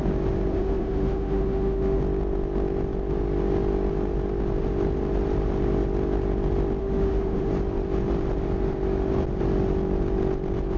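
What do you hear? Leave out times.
CFMoto 400NK motorcycle's parallel-twin engine running at steady cruising revs at highway speed, with heavy wind rumble on the microphone.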